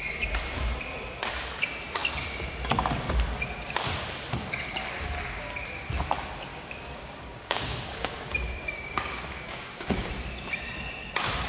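Badminton rally: sharp racket hits on the shuttlecock and thuds of feet on the court, with short high squeaks of shoes on the court floor.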